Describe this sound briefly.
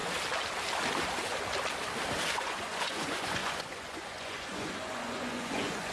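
Shallow river running over stones, with frequent short splashes as a bison bull wades in the water.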